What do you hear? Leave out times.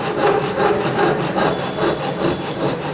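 Tenon saw cutting through wood by hand in quick, even back-and-forth strokes.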